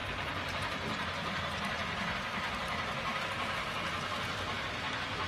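Model railroad freight cars rolling past on the track: a steady rolling rumble with faint, scattered wheel clicks.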